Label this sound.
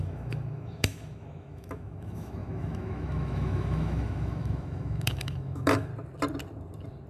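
rooster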